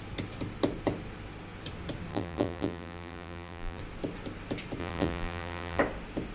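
A stone muller (batta) pounding ginger and green chilli on a sil grinding stone: irregular sharp stone-on-stone taps, several a second.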